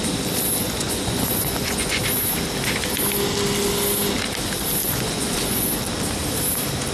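A night insect's high-pitched chirp, repeating a little more than once a second. Around the middle come a few faint scratchy clicks, then one sharp click.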